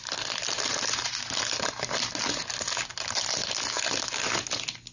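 Foil wrapper of a hockey trading-card pack crinkling rapidly as it is opened by hand, stopping about a second before the end.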